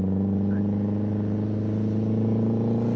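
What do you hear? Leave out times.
2016 Suzuki Hayabusa's 1340 cc inline-four running through its twin mufflers with a deep note.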